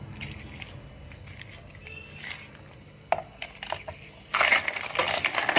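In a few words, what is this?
ice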